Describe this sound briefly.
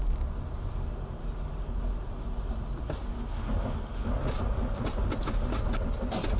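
Low, steady rumble of a moving car's engine and tyres on the road, heard from inside the cabin.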